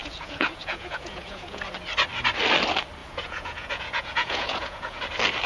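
A black-and-tan shepherd-type dog panting with its tongue out, in quick breaths that are loudest about halfway through.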